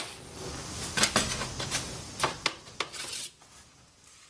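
Wooden slatted folding table knocking and clacking as it is handled: a loud knock right at the start, then a string of lighter wooden clacks over the next few seconds, dying away near the end.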